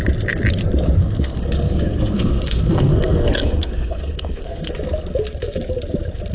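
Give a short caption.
Muffled underwater rumble heard through a submerged camera, with gurgling air bubbles and scattered small clicks.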